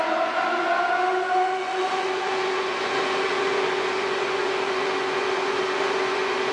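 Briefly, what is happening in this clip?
LeBlond Regal heavy-duty engine lathe running at its top spindle speed of 1080 RPM.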